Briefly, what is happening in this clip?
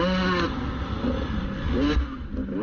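Motocross bike engine ridden hard on a dirt track, heard from on the bike. The revs climb and fall over and over with the throttle.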